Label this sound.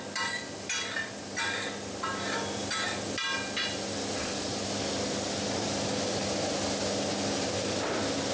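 griddle cooking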